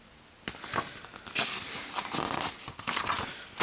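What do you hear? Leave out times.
Paper pages of a mediabook's bound booklet being turned and handled.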